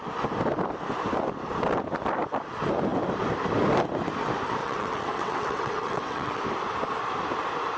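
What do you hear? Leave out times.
Express train coaches rushing past at speed: a steady rumble and rattle of wheels on the rails, with irregular clicks.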